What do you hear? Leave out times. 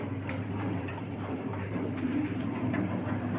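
Rotary drum roasting machine running, with a steady low motor hum, while fryums snack pellets tumble and rattle inside its wire-mesh drum, with an occasional sharper click.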